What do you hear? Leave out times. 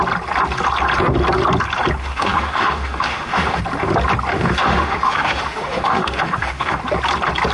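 Water rushing and splashing against a sailboat's hull as it moves under way: a continuous, uneven wash with a low rumble beneath.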